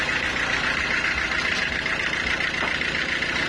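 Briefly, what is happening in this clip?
Belt-driven stationary engine powering a band sawmill, running steadily with a continuous mechanical drone.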